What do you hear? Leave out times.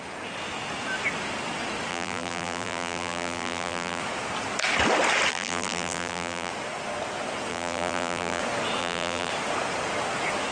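Marsh ambience: a steady wash of running water with short bird calls now and then.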